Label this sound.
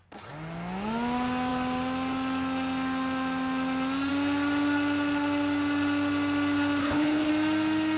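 RC airboat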